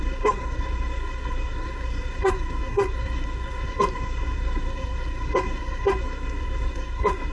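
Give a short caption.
VW Passat B8's horn giving short lock-confirmation chirps as the car is locked by remote key with its engine idling. There are nine brief chirps, some single and some in quick pairs, over the steady low hum of the idling engine.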